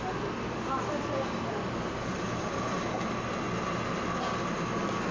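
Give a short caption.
Steady background noise, even and unbroken, with faint distant voices and a couple of light clicks.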